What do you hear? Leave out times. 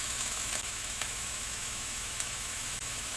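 Fresh spinach and cream cheese sizzling in a frying pan while being stirred with a silicone spatula: a steady frying hiss with a few sharp clicks and knocks.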